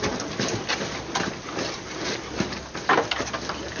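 Homemade wooden carpet treadmill running under a walking dog: irregular clicks and knocks from its frame, rollers and the dog's paws on the carpet belt.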